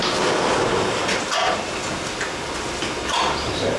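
Two sharp, short clicks about two seconds apart, like a button being pressed, over quiet room tone.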